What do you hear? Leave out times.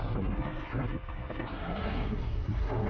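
Wind buffeting the camera microphone over sea water surging and splashing around rocks and kayak paddles.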